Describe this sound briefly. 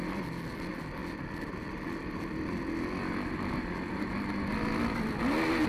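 Engine of a vehicle running on a dirt track, heard from its own mounted camera: revving up and falling off again and again over a constant rush of wind and rough ground, with a few jolts from bumps.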